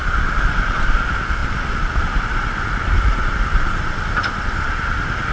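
Kubota B2710 compact tractor's three-cylinder diesel running steadily, a constant high whine over an uneven low rumble, getting a little quieter toward the end.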